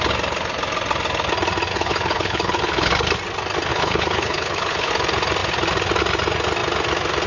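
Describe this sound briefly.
Valmet 500 tractor's diesel engine running steadily after a long winter standstill.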